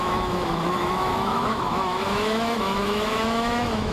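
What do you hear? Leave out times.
Racing kart's two-stroke engine heard onboard at racing pace, its pitch climbing along each straight and falling off under braking for the corners.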